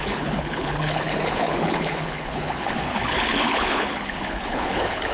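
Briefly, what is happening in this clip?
Sea water washing and lapping against the rocks of the shoreline, a steady noise of moving water.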